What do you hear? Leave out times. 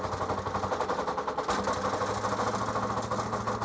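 Predator 212cc single-cylinder OHV engine driving a walk-behind leaf blower's fan.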